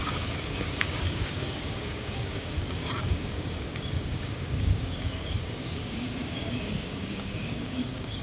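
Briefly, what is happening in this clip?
Soft rustling of leafy stems with a few sharp snaps as wild rau cải trời greens are picked by hand, over a faint steady outdoor background.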